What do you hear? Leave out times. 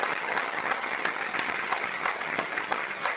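A church congregation applauding steadily.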